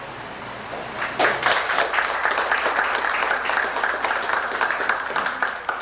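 A room full of people applauding. The clapping starts about a second in and thins out near the end.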